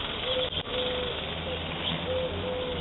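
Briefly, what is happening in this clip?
A dove cooing over and over in soft three-note phrases with a longer middle note, over a steady outdoor hiss.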